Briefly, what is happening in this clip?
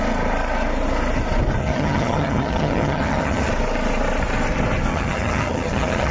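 Air ambulance helicopter flying low and close, its rotor and turbine engines making a loud, steady noise.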